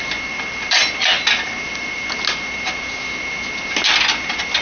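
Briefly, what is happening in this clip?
Screwdriver working the small screws out of the metal expansion-slot blanks of a Fractal Design Node 605 PC case, with light metal ticks and clicks.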